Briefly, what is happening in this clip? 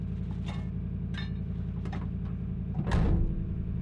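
Pickup truck engine idling steadily.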